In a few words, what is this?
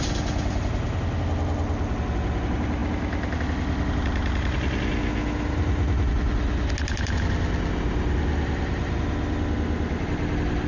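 air rifle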